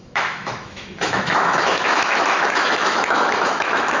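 Audience applauding, starting suddenly about a third of a second in and swelling to full strength about a second later.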